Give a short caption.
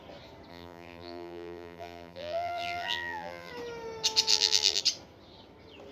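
Budgerigars calling in a nest pot: drawn-out, wavering whining calls, with a few sharp clicks.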